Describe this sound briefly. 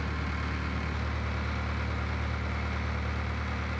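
Single-engine Cessna's piston engine and propeller running at taxi power, heard from inside the cabin as a steady drone.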